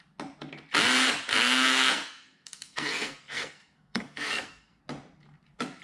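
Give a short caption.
Cordless drill backing out the clutch spring-plate screws on a Ducati wet clutch. It runs in a string of about a dozen short bursts, each whine rising as the motor spins up.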